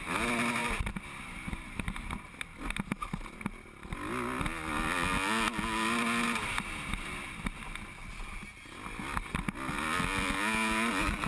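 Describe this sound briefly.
Dirt bike engine ridden hard on a motocross track, its revs climbing and dropping again and again.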